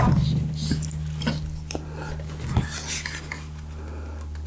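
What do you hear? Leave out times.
Hands handling an EPO foam model-aircraft wing and a plastic glue bottle: brief rustles and scrapes of foam and plastic.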